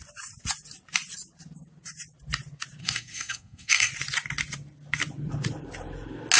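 Small plastic clicks and scrapes from fingers handling and pressing on the opened plastic shell of a Microsoft optical mouse, irregular throughout, with one louder click about six seconds in.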